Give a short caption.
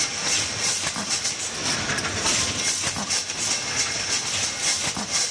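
Automatic metal broom-handle assembly machine running: a dense, steady clatter of metal tubes and mechanisms, with a constant high hiss over it.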